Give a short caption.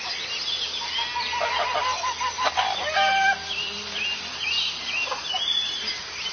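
Farm ambience: a steady high insect drone under scattered calls from farm animals.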